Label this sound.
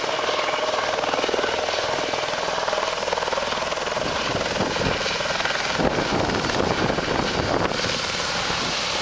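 helicopter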